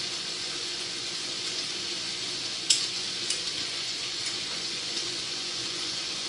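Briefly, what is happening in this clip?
Bacon strips frying on a griddle at moderate heat, a steady sizzle of fat just getting going, with occasional small pops.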